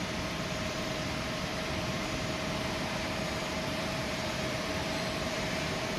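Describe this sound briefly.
Drilling machine running steadily with a constant whine, a twist drill boring a bolt hole in a cast iron flange.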